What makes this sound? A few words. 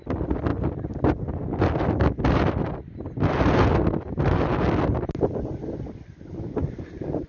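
wind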